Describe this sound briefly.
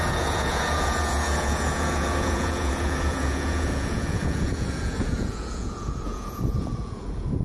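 South Western Railway diesel multiple unit running along the platform, its diesel engines rumbling steadily with wheel and rail noise.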